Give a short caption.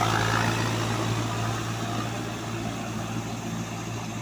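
Mahindra Arjun Novo tractor's diesel engine running steadily under load while pulling a rotavator through a wet paddy field.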